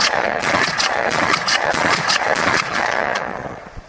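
Pump-action shotgun fired in rapid succession, about five shots roughly two-thirds of a second apart, the sound ringing on between shots and dying away in the last second.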